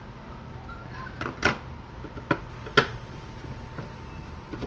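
Several sharp clicks and knocks of hands handling the opened plastic fan base and its wiring and tools, the loudest about one and a half seconds in.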